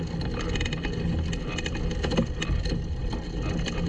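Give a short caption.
Small go-kart rolling over bumpy grass, heard from a camera mounted on the kart. Wheels and frame give a steady, dense rumble and rattle, with scattered clicks and knocks.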